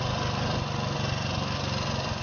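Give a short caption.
Royal Enfield Bullet 500's single-cylinder four-stroke engine running as the bike is ridden at low speed, its note rising and falling with the throttle.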